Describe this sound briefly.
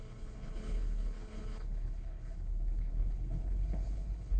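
The 2.0-litre turbocharged four-cylinder engine of a 2016 VW Golf VII GTI Performance pulling along the road over a heavy low rumble.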